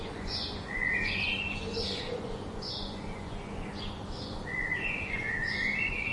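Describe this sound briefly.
Several birds singing.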